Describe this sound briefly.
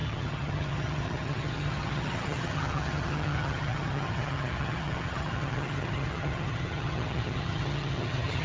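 Road traffic: cars, motorbikes and a van passing, a steady low rumble of engines and tyres.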